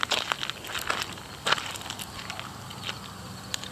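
Footsteps crunching on a gravel path, irregular crunches that come thickly in the first two seconds and then thin out.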